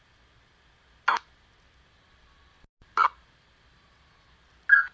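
Short chopped blips of sound from an EVP session played through a phone's speaker: three brief bursts roughly two seconds apart over a faint steady hiss, the third the loudest. The host listens to them as spirit answers.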